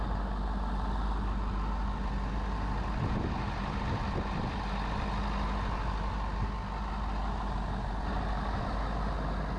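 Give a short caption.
Ford 6.7 L Power Stroke V8 turbo-diesel idling steadily under the open hood.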